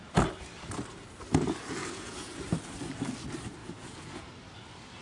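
Cardboard box handled in gloved hands: a few light knocks, one about half a second in and others about a second apart, over soft rustling and rubbing.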